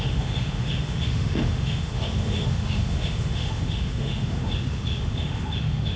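A small bird repeating a short, high chirp about three times a second, stopping near the end, over a steady low background rumble.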